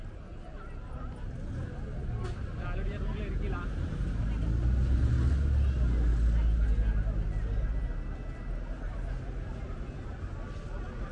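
A large motor vehicle passes close by: a low engine rumble builds from about three and a half seconds in, is loudest in the middle, then fades away. Steady crowd chatter runs underneath.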